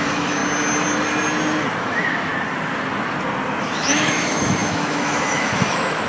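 Electric motor and propeller of a small foam radio-controlled scale model airplane (Howard DGA-4) whining overhead in flight. The motor is throttled back about two seconds in, spools up again with a rising whine about four seconds in, and cuts back near the end, over a hiss of wind on the microphone.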